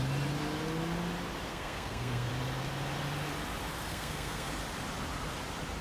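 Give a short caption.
Lexus LFA Nurburgring Edition's 4.8-litre V10 pulling away at low speed.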